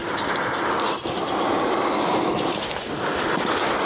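Footsteps climbing stone steps, a few scattered scuffs and taps, over a steady rushing noise that swells slightly around the middle.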